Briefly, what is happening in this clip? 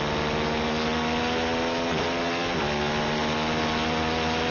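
Racing motorcycle engine heard from onboard at race pace.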